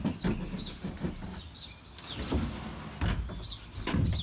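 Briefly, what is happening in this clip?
Several knocks and rattles from a van's cab headliner panel being pushed and handled while it is still held up by hidden fixings, with birds chirping in the background.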